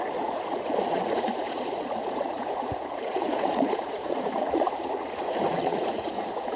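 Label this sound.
wading water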